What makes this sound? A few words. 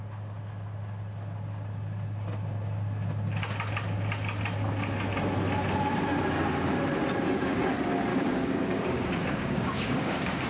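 freight train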